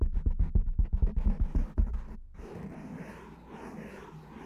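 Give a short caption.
Long fingernails tapping and scratching rapidly on a foam microphone windscreen, close to the mic, with dense clicks and deep muffled thumps. The strokes come in stretches that swell and ease.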